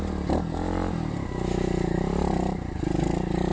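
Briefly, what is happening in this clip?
Pit bike's small single-cylinder engine under hard riding, running strong.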